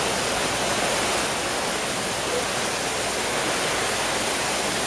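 Strong wind and heavy, wind-driven rain of a hurricane rain band, a steady, even rush of noise.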